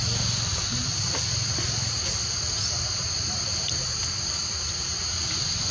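Forest insects droning, a steady high-pitched shrill chorus, over a low rumble.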